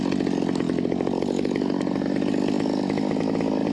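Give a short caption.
Stihl two-stroke chainsaw running at full throttle, cutting through a sycamore stem.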